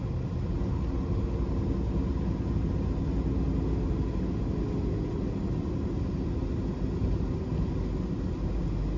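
Peterbilt 389 semi truck's diesel engine running steadily at low speed. A single sharp click comes near the end.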